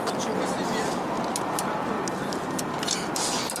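Steady urban background noise outdoors, with a few faint light clicks from a folded electric fat bike being handled and lifted as it is unfolded.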